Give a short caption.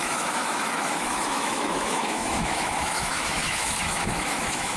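Plastic wheels of a BAYBEE round baby walker rolling over rough concrete.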